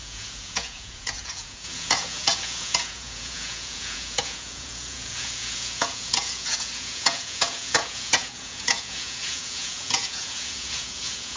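Minced pork and strips of boiled bamboo shoot sizzling in a hot metal wok as a dry stir-fry with no water added. A metal spatula stirs them, scraping and clacking against the pan at irregular intervals.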